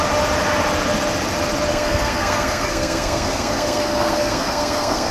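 Jet engines of a Boeing 777-300 heard from the ground as the airliner climbs away after takeoff: a steady rumble with a thin, constant whine above it.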